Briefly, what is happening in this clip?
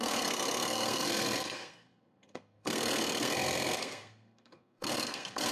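Pneumatic impact wrench pulling wheel studs into a disc brake rotor hub.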